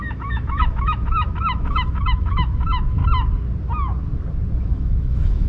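Geese honking in a quick run of calls, about four a second, for over three seconds, with one last honk about four seconds in. A steady low rumble lies underneath.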